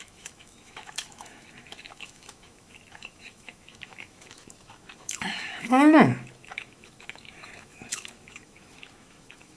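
Close-up chewing of a fried corned beef egg roll: soft wet mouth clicks and crunches. About five and a half seconds in, a voiced hum rises then falls in pitch.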